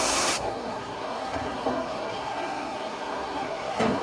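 Electric arc welding steel, crackling loudly, stops about half a second in, leaving a steady hum. About four seconds in comes a single sharp metal knock, a tool striking the fresh weld on the handle.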